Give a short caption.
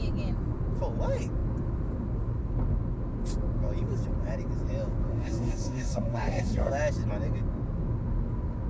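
Steady low road and engine rumble inside the cabin of a moving car.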